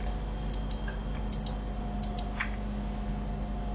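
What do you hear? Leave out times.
Scattered computer mouse clicks and keyboard key presses.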